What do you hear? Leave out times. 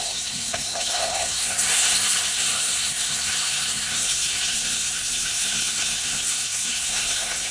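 Rib steaks sizzling in butter in a frying pan.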